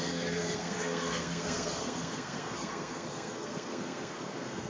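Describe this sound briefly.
Steady drone of an engine, a low pitched hum holding an even pitch.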